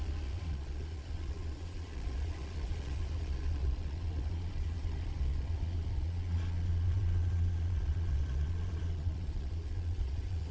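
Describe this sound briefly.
Engine and tyre noise heard inside the cab of a vehicle driving on a wet road.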